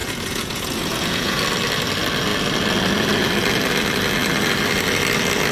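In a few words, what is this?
sewing machine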